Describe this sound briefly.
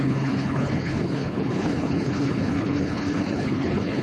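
A vehicle's engine running steadily at cruising speed, with a low hum, road noise and wind on the microphone as it drives along a flyover.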